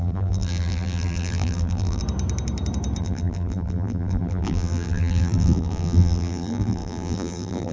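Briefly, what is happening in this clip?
Fishing reel clicking rapidly while a hooked smallmouth bass is being fought.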